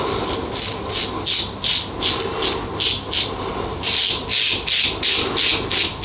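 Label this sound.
safety razor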